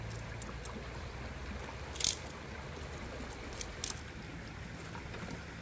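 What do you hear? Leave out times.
Irregular sharp clicks and knocks of close-up handling, a dozen or so scattered through, over a steady low hush of flowing river water.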